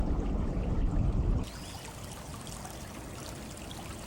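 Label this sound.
river water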